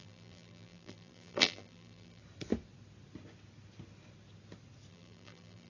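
Tarot cards being handled and laid down on a desk: a few short taps and clicks, the sharpest about one and a half seconds in, over a low steady hum.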